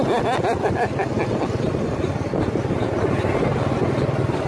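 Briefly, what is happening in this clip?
Road noise from riding along a street.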